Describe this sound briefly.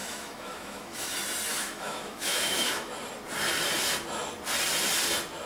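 A person blowing on a bow-drill ember wrapped in a tissue-paper tinder bundle to bring it to flame.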